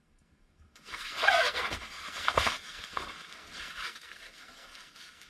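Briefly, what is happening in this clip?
A run of sharp clicks and crackles.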